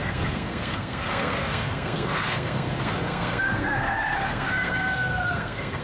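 A rooster crowing once, a drawn-out call of about two seconds starting about three and a half seconds in and dropping at the end, over steady outdoor background noise.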